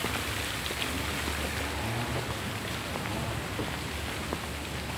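Steady hiss of outdoor background noise with a low hum beneath, and a few faint ticks.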